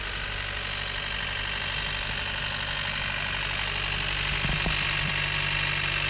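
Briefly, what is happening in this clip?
Caterpillar 242B3 skid steer's diesel engine idling steadily.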